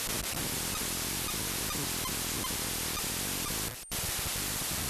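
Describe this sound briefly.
Loud, steady hiss of static noise, strongest in the high range.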